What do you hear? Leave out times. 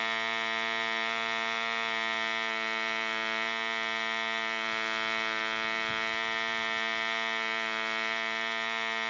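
Mills 1.3 model diesel, a small two-stroke compression-ignition engine, running steadily at high speed with a continuous buzzing note.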